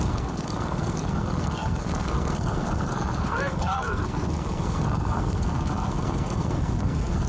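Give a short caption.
Bullock cart race passing close: a steady low rumble of engine and wind noise.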